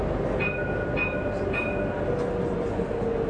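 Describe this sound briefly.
Alstom Citadis tram running on its rails, heard from inside the driver's cab, with a steady rumble.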